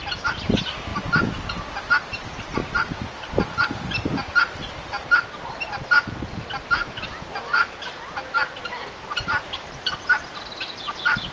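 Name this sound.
bird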